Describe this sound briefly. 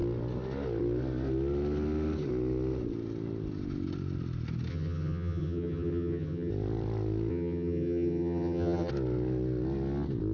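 Pit bike's small single-cylinder engine racing, its pitch rising under throttle and falling off again and again through shifts and turns, with some rattling from the bike.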